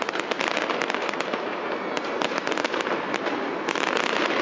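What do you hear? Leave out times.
A fireworks display going off without pause: dense crackling and popping from many bursts overlapping.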